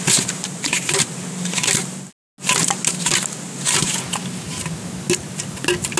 Recorded two can / tins with beer